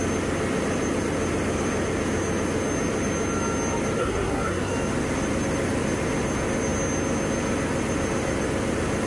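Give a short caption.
Loud, steady engine-room noise from running diesel machinery: a dense, unchanging rumble with no pauses.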